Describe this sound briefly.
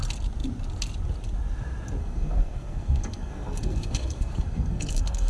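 Wind buffeting the camera microphone as a steady low rumble.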